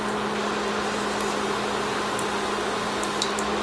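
A steady low hum with a level tone, and a few faint soft ticks and pops as a silicone spatula stirs thick barbecue sauce in a stainless steel saucepan while it comes to the boil.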